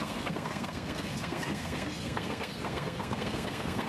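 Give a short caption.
Steam-hauled freight train rolling past, a steady rumble of steel wheels on rail.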